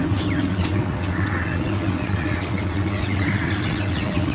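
Outdoor ambience of many small birds chirping and calling in short, scattered notes over a steady low hum.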